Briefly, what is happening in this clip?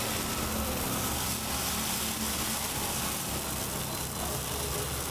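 Oats and gram-flour chilla batter sizzling on a hot oiled tawa as it is spread out with a ladle: a steady hiss over a low, even hum.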